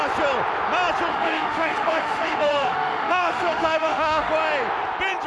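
A television commentator calling a rugby league intercept run in a raised, high-pitched voice, over a steady stadium crowd noise.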